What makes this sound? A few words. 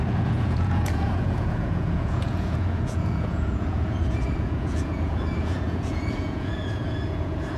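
whiteboard marker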